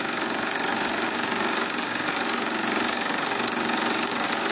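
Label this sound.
film projector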